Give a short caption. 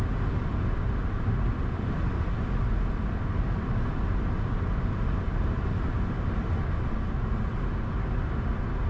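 Car driving at a steady speed: a continuous low rumble of engine and tyre road noise, unchanging throughout.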